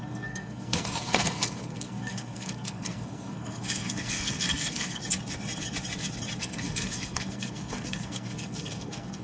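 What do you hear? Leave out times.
Hands working potting mix with perlite and moss inside a glass jar.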